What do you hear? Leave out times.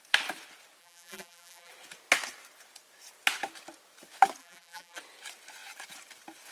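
Chopping wood with a blade.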